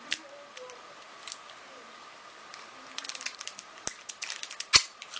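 Small sharp clicks and wet mouth sounds as a wrapped hard candy is licked and sucked against the teeth and lips. The clicks are scattered at first, then come in a quick run about two and a half seconds in, with the loudest single click about four and a half seconds in.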